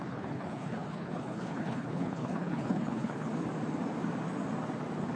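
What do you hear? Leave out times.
A steady low mechanical rumble that runs evenly without distinct knocks or strokes.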